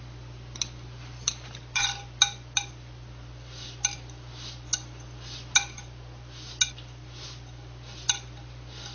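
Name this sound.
dishes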